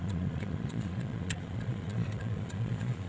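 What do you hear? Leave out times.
Car interior sound while driving: a steady low engine and road hum with repeated light ticks throughout.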